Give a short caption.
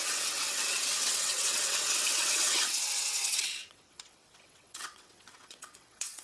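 Battery-powered Plarail toy train running on plastic track: a steady whirring clatter from its small motor and wheels.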